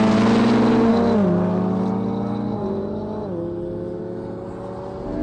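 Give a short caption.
Two twin-turbo V8 supercars, a McLaren 570S and a Ferrari 488 Spider, launching from a standing start and accelerating hard.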